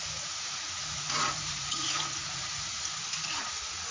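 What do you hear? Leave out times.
Sweet potato sticks frying in hot oil with caramelizing sugar in a wok: a steady sizzle, with the metal spatula scraping and clicking against the wok now and then as they are stirred.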